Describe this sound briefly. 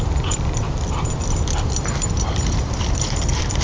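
Dry fallen leaves crackling and rustling in short, irregular bursts under a Boxer dog's paws and a walker's steps, over a steady low rumble on the microphone.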